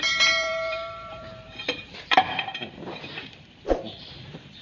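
A hammer strikes metal, leaving a clear bell-like ring that fades over about a second and a half, followed by a few shorter metallic knocks and a duller thud near the end.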